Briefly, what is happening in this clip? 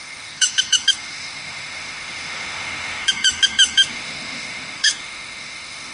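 12-week-old Pomeranian puppy yapping in high-pitched, squeaky yips.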